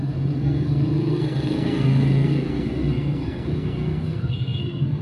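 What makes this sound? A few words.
vehicle engine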